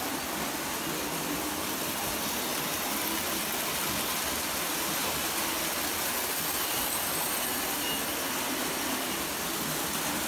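Electric model train running on three-rail track, a steady mechanical noise.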